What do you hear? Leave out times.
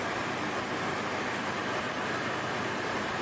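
Cabin noise of a Tecnam Sierra light aircraft in flight: its Rotax 912 flat-four engine and propeller drone steadily, under a constant rushing of air.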